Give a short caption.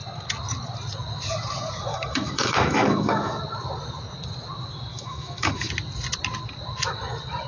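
Light clicks and ticks of small metal and plastic parts and a hand tool as a carburetor is fitted to a Stihl MS 192 T chainsaw.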